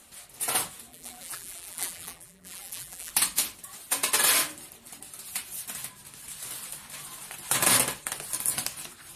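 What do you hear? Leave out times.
Adhesive tape pulled off its roll in short rips, with clear plastic wrap crinkling, as wrapped floral foam is taped to a metal ring. The rips come irregularly, a dozen or so, several of them loud.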